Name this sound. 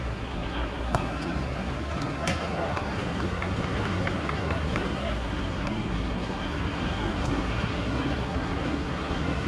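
traffic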